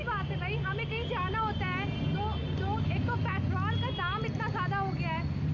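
A woman talking, over a steady low rumble of road traffic.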